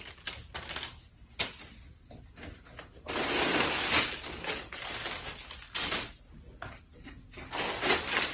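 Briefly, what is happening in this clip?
A tall cardboard box being opened and rummaged in by hand: flaps and packing scraping and rustling, with scattered clicks and knocks and several longer spells of rustling.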